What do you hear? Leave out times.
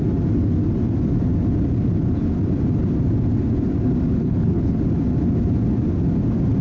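Steady low rumble of a Boeing 787 Dreamliner's cabin in flight: engine and airflow noise heard from inside the passenger cabin.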